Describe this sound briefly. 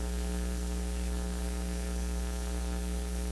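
Steady electrical mains hum, a low buzz with a ladder of overtones over faint hiss, unchanging throughout, with no other sound.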